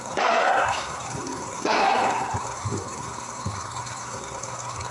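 Two sharp knocks about a second and a half apart, each trailing off briefly, with a few faint taps after them.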